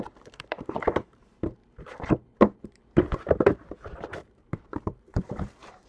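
A Bowman Sterling baseball card box being opened by hand: cardboard rustling and sliding, with many irregular light knocks as the inner boxes are pulled out and stacked on the table.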